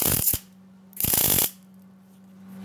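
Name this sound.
welder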